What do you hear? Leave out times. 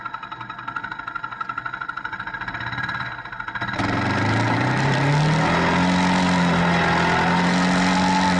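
Quad (ATV) engine heard onboard while riding.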